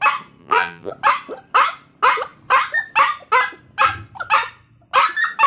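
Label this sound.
dog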